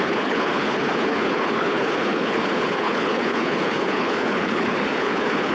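Steady rushing background noise at an even level, with no distinct bird calls standing out.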